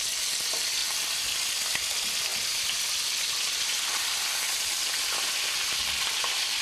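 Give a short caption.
Chicken pieces browning skin side down in hot olive oil and butter in a skillet, sizzling steadily with a few faint pops.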